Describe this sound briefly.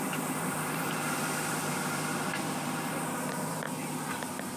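Automatic car wash heard from inside the car: a steady hiss of spray and machinery over a low hum, with scattered sharp ticks and taps on the glass.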